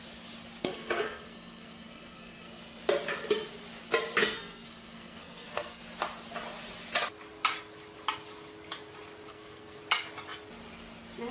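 A metal ladle knocking and scraping against a stainless steel pot as chicken pieces are stirred into curry paste, in about a dozen separate clinks, over a low steady hum.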